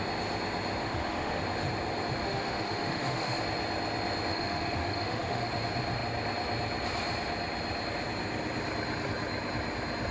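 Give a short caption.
Heavy truck-trial truck's diesel engine running at low, steady revs as the truck crawls over rough sand.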